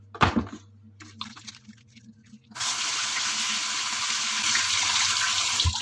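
Kitchen tap opened about two and a half seconds in, water running steadily over hands being rinsed of dish soap in the sink, then shut off shortly before the end. A single short knock-like sound comes under half a second in.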